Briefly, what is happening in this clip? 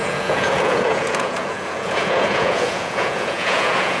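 High-reach demolition excavator at work: a steady diesel engine and hydraulic drone, with irregular crunches, cracks and clatter of concrete being crushed and rubble falling.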